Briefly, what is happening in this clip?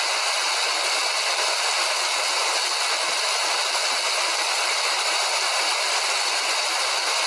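Heavy rain falling steadily: an even, high hiss that does not change.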